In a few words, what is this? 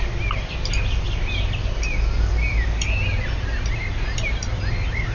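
room noise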